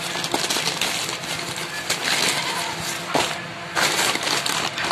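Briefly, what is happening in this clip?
Plastic courier bag and bubble wrap rustling and crinkling as a boxed power bank is pulled out by hand, with a few sharp knocks.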